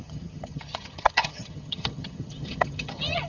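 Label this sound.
voice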